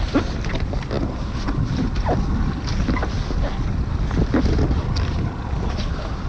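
Wind buffeting the microphone over water lapping against an inflatable boat's side, with scattered short sharp sounds throughout.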